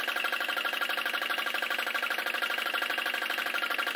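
Flame licker vacuum engine running fast and steadily with a rapid, even beat, unloaded with its belt-driven generator switched off.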